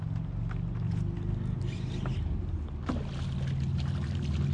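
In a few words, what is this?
boat engine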